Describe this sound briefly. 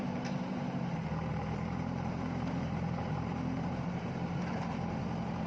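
JCB backhoe loader's diesel engine running steadily as the machine works on the slope, its note shifting a few times, with a few faint knocks.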